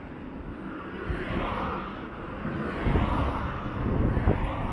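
Road traffic on a bridge roadway: a steady wash of car tyre and engine noise that swells twice as vehicles pass, with low rumbles underneath.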